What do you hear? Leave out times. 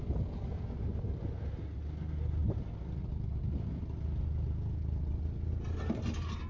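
Off-road 4x4's engine running at low, steady revs while it works down a steep trail descent.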